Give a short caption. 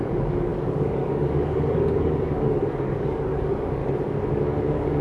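Steady engine and road noise of a car driving, heard from inside its cabin: a continuous low hum and rumble.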